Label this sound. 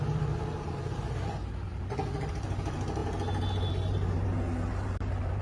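motorcycle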